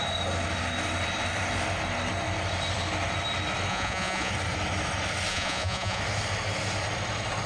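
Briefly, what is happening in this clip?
Diesel dump truck engine running steadily while the raised bed tips out a load of rock and soil.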